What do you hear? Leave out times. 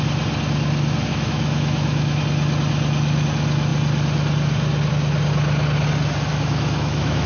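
Carbureted V8 of an older GMC pickup idling steadily, just started on a newly installed MSD multi-spark ignition box with fresh plugs gapped to 0.060 inch.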